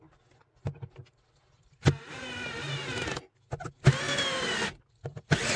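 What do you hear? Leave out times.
Cordless drill-driver running in about ten short bursts, its motor pitch climbing in each, as it drives wood screws.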